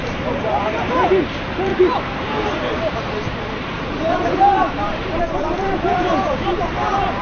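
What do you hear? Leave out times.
Open-air sound of a football match: players and nearby spectators calling out and talking.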